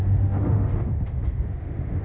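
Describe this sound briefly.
Small motorbike engine running steadily while riding along a street.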